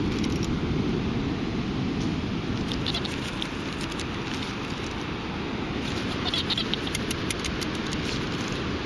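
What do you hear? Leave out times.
Sand rattling and crackling in a perforated metal beach sand scoop as it is dug and sifted, over a steady low rush.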